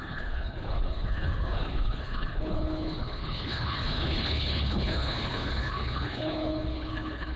In the temple, Small village, Traffic Sound
Penghu County, Magong City, 23 October